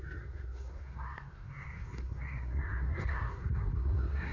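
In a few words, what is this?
crow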